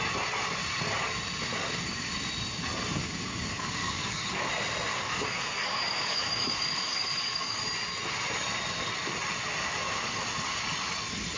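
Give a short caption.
NJ Transit Multilevel commuter train rolling along the station track.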